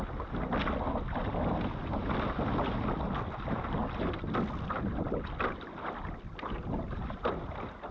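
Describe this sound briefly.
Wind buffeting the microphone over water rushing and splashing along the hull of a one-person outrigger canoe as it is paddled through choppy sea, with irregular splashes from the paddle and the waves.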